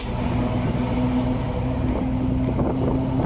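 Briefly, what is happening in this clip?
Vintage city bus engine running while the bus drives, heard from on board as a steady drone.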